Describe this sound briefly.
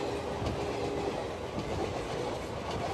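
Indian Railways diesel locomotive horn.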